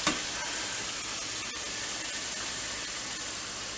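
Kitchen faucet running water steadily into a metal pot in a stainless steel sink, with one brief knock near the start.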